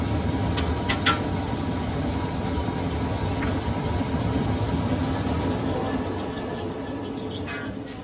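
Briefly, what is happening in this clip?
Belt-driven metal lathe running with a large cast pulley blank spinning in the chuck: a steady mechanical hum.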